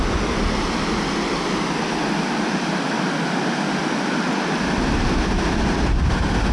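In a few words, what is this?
river rapids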